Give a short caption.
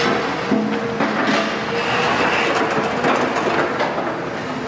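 Demolition excavators handling scrap steel: a continuous clatter and scraping of steel beams and roof sheeting as they are dragged, dropped and cut, with many sharp metal knocks. Under it runs the steady drone of the machines' diesel engines and hydraulics.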